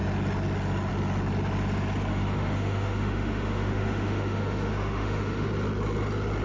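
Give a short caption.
Farm tractor engine running steadily under load, heard from the driver's seat while raking hay.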